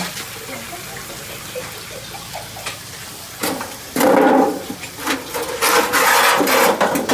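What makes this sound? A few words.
stirring pan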